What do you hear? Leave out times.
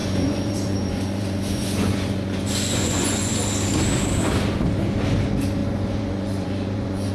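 ER9T electric train braking to a stop.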